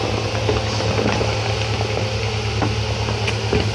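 Steady low hum with a hiss over it, and scattered faint clicks and ticks.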